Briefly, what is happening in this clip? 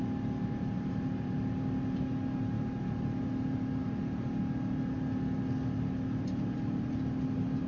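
Airbus A350 cabin noise from a seat over the wing during the climb after takeoff: the Rolls-Royce Trent XWB turbofans and airflow make a steady drone.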